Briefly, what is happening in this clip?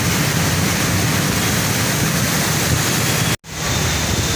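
Steady rushing noise of wind and fast-flowing floodwater.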